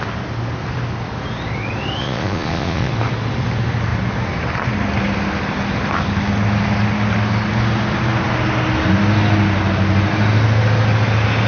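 A motor vehicle's engine running with a steady low hum that grows louder in the second half.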